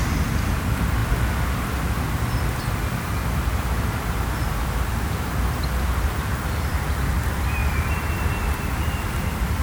Memorial Garden, St Leonard's Church, Woodcote, Oxon - St Leonard's Memorial Garden
A twenty minute meditation sitting beside the memorial garden at St Leonard's Church in Woodcote. Recorded using the built-in microphones of a Tascam DR-40 as a coincident pair.